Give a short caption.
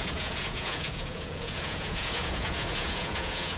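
Mitsubishi Lancer Evolution IX rally car's turbocharged four-cylinder engine heard from inside the cabin at full stage pace, its pitch climbing and dropping through gear changes.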